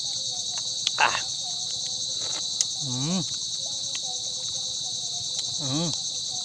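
Steady high-pitched drone of an insect chorus. Three short murmured vocal sounds from a person break in over it.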